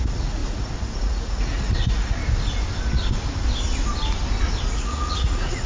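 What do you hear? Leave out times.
Forest birds chirping and whistling.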